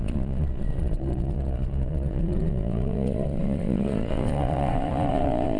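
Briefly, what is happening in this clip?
Turbocharged Toyota 1JZ straight-six in a drift-built Mark II, heard from inside the cabin while drifting.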